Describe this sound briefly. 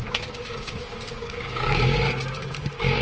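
Fishing trawler's inboard engine running steadily, with a few short knocks on deck.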